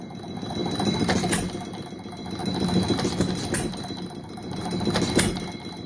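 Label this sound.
model engine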